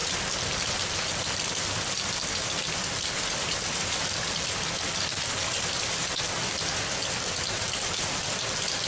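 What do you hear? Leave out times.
Steady rain falling, a continuous hiss with the quick ticks of many individual drops.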